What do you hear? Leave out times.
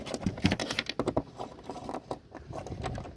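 T-handle hex key turning out the screws of a deck organizer: a run of small, irregular clicks and ticks of metal on metal as the key works in the screw heads.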